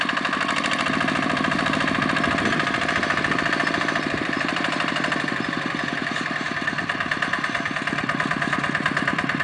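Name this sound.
tractor engine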